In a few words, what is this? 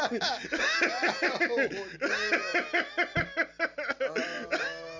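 laughter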